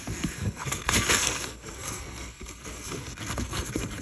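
A hand rummaging through brown kraft-paper packing: an irregular rustling and crinkling of paper with scattered small clicks.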